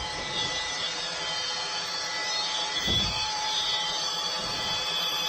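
Electric angle grinder running against a fibreglass panel, fairly quiet and steady, with a single dull knock about three seconds in.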